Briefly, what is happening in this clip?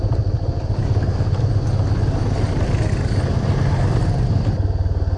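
Yamaha FZ25's freshly rebuilt 249 cc single-cylinder engine running steadily under way on a rocky dirt track.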